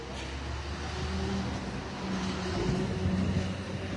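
A motor vehicle engine running at low revs, a steady low hum that grows somewhat louder through the middle.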